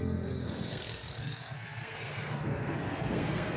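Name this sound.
vehicle engine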